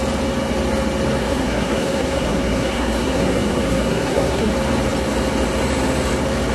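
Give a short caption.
Taurus 3 diamond-plated ring saw running steadily with a constant hum while a thick dichroic glass pendant is held against the blade and carved.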